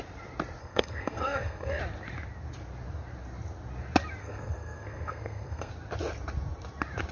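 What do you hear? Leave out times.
Outdoor tennis court sounds: scattered sharp knocks of tennis balls off racket strings and the hard court.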